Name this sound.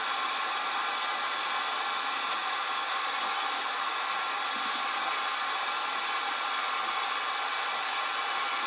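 CNC router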